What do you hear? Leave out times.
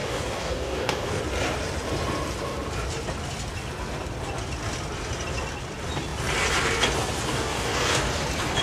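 Railroad train rolling past on the rails, a steady noise of wheels and cars going by, with several brief louder surges.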